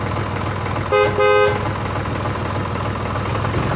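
Vehicle horn honking twice about a second in, a short honk then a slightly longer one, over a steady background noise.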